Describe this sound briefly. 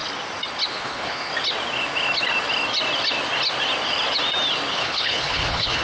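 Weaver birds calling.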